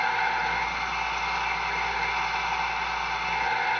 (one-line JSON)
{"title": "East Austin, Austin, TX, USA - Contact AC Drone", "date": "2015-07-19 16:30:00", "description": "Homa made contact mic, a window unit and a Marantz PM661", "latitude": "30.28", "longitude": "-97.72", "altitude": "188", "timezone": "America/Chicago"}